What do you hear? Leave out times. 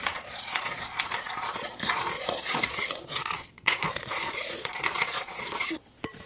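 A spoon stirring raw popcorn kernels around a metal rice-cooker inner pot: a busy rattling scrape of kernels and spoon against the pot.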